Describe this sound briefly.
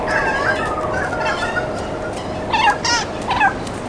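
Megapode calling.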